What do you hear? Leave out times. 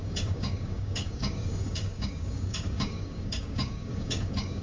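Metra commuter train running at speed, heard from inside the cab car: a steady low rumble of wheels on rail with a quick, fairly even run of sharp clicks over it, as the wheels cross rail joints and the car rattles.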